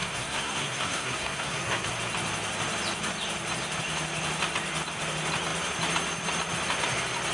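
Milling machine running, its HSS cutter cutting teeth into a steel gear blank: a steady machine hum whose pitch steps between two levels, over the hiss of the cut and scattered sharp ticks.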